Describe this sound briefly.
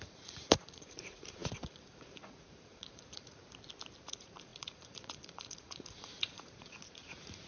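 Ragdoll kitten eating very soft mousse-pâté wet cat food from a ceramic bowl: quiet, rapid licking and chewing smacks.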